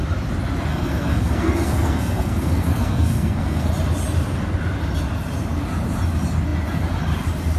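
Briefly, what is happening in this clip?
A CN double-stack intermodal freight train rolling past close by: a steady low rumble of the well cars' wheels on the rails.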